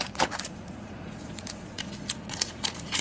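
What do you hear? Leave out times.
Foil wrapper of a trading-card pack: light clicks and rustles as the pack is taken from the box.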